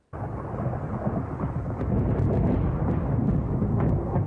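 Thunder: a loud rolling rumble that starts abruptly about a third of a second in, with sharp crackling strikes over it, most of them in the middle.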